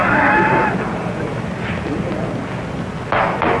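A string-wound spinning top thrown onto a hard floor lands with a sharp knock about three seconds in, then knocks twice more as it bounces and settles into its spin. Before it, only faint voices.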